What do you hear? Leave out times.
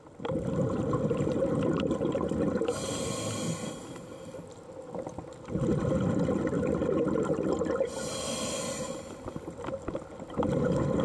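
A scuba diver breathing through a regulator, recorded underwater.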